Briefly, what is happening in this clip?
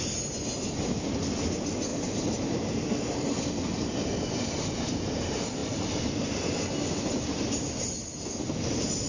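Double-stack intermodal freight train rolling past: steady loud noise of steel wheels on rail, with clacking over the rail joints and high-pitched wheel squeal that comes and goes.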